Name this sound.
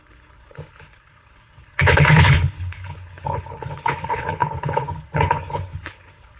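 playing cards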